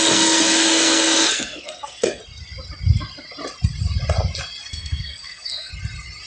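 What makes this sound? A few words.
pot stirring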